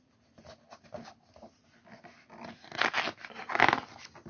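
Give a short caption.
Pages of a glossy photo book being turned by hand, with paper swishing and rustling.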